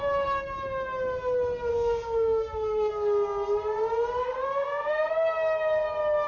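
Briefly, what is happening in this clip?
Stacked-column outdoor warning siren sounding the wailing attack signal for a tornado warning.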